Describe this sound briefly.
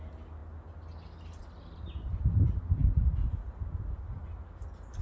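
Barn owl bathing in a shallow water dish, splashing and flapping its wings in two bursts.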